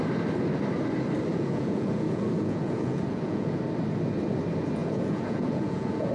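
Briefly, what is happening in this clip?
A Kintetsu 1026 series electric train with Hitachi GTO-VVVF drive, running at speed between stations and heard from inside the car. The wheels rumble on the rails throughout, with steady whining tones from the traction motors that come and go.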